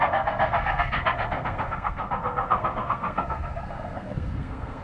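Steam locomotives 89 (a 2-6-0) and 90 (a 2-10-0), double-heading a freight train, exhausting in rapid, rhythmic chuffs as they work hard pulling away. The chuffing fades toward the end as the train draws off.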